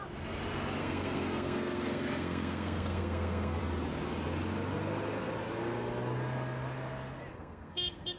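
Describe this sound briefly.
Small car's engine running as it pulls away.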